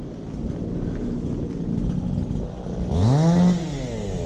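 Chainsaw running low, then revved up about three seconds in, held for a moment and dropping back. The saw is being used to cut up a fallen tree.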